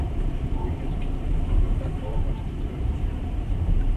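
Passenger train running along the track, heard from inside the carriage: a steady low rumble of the wheels on the rails, with one sharp knock right at the start.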